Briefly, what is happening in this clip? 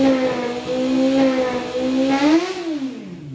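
Honda CBR400F's air-cooled inline-four through a Sansei Racing aftermarket exhaust, revved by hand while standing.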